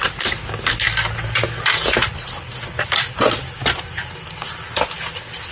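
Light, irregular clicks and rustles of a paper trimmer and cardstock being handled: the trimmer's blade head is slid along its rail, and the freshly cut square of patterned paper is lifted out and laid on a mat.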